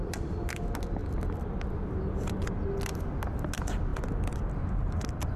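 Squeegee scraping over vinyl wrap film as it is pressed onto a truck headlight, a run of short irregular scrapes and crackles. A steady low rumble runs underneath.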